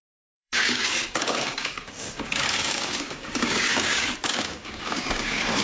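Plastic toy clatter from a Hot Wheels garage playset: toy cars and hard plastic track pieces rattling and clicking as they are handled, starting abruptly under a second in and going on as a dense run of clicks.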